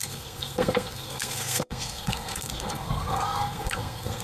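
Raw chicken drumsticks handled in a plastic basket, giving a few sharp clicks and soft knocks in the first two seconds. A bird chirps faintly in the second half.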